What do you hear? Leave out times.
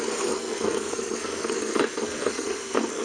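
Zenith STOL CH750 light aircraft's engine idling, its propeller turning slowly as the plane taxis. The running sound is steady throughout.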